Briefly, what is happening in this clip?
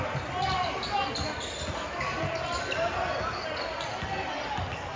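Basketball game in a large gym hall: a basketball bouncing on the hardwood court, sneakers squeaking, and players and onlookers calling out, all echoing in the hall.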